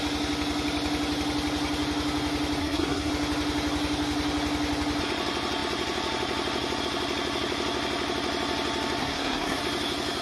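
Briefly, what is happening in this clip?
Sawmill band saw running and ripping a wooden plank, a loud steady machine noise.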